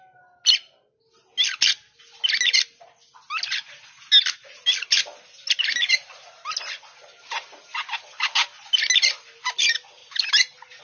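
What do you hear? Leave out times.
Caged cucak keling (Asian glossy starling) singing busily: a rapid, continuous string of sharp chirps, squeaks and short whistles.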